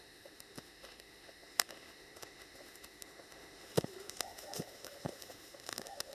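Small campfire of dry reed tops and damp twigs catching light: scattered sharp snaps, then denser crackling and popping from about four seconds in as the flames take hold. Steady high insect chirring runs underneath.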